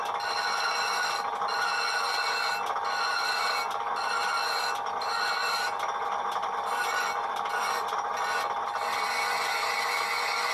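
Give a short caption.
Hand file rasping against the edge of a cast-iron brake disc spinning on a South Bend lathe, breaking the edge in repeated strokes. The lathe hums steadily underneath.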